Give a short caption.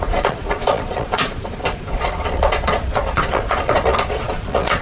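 Irregular light clicks and metallic taps of steel support cables, carabiners and screw fittings being handled and fastened to a red light therapy panel, over a soft low handling rumble.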